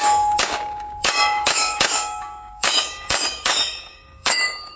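A Ruger LCP II .22 LR pistol fired about nine times at an uneven pace, roughly two shots a second. Each shot is followed by the ringing of a struck steel target, which lingers between shots.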